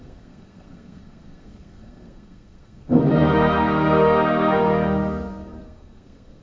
Bebelpl., Berlin, Allemagne - Attending the Opera
Die Zauberflöte at the Staatsoper, Berlin. Attendance ambiance, orchestra tuning, crowd clapping and first bars of overture.
Recorded with Roland R-07 + Roland CS-10EM (binaural in-ear microphones)
Deutschland